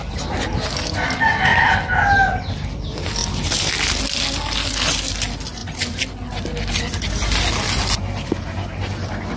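A rooster crows once, about a second in, one drawn-out call; scuffing and rustling noises follow.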